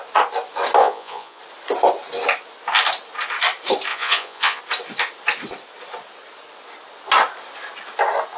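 Light clicks and taps of a small metal bolt being handled and fitted into a hole in a plywood jig, a sharper click about half a second in, then scattered small knocks with a pause near the end.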